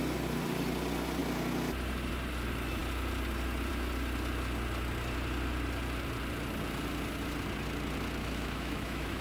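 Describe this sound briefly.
Gas engine of a Woodland Mills HM130Max portable bandsaw sawmill running under load while the band blade cuts lengthwise through a spruce log, loud and steady.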